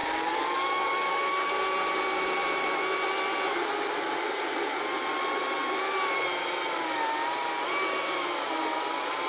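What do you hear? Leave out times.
Greenworks Commercial Optimus OCS800 cordless electric chainsaw pulling a 56-inch bar and chain through a large log: a steady high motor whine with chain noise, its pitch dipping briefly several times as the motor bogs under load.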